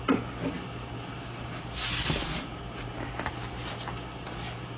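Hand-handling sounds of gluing and taping workpieces down on a CNC bed: a sharp click just after the start, a brief rustling hiss about two seconds in, and a few faint taps, over a low steady hum.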